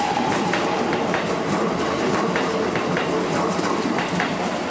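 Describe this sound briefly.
Keikyu 1000 series electric train passing close by: a loud rumble of wheels on rail with sharp clickety-clack as the bogies cross rail joints.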